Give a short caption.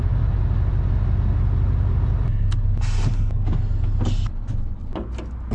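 Scania V8 lorry diesel engine idling.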